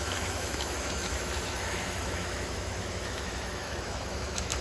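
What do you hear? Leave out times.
HO scale model train running on the layout's track: a steady low hum with rolling noise that grows louder.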